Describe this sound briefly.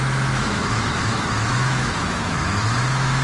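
Diesel engine with a freshly replaced injection pump, revved by hand at the pump's throttle lever.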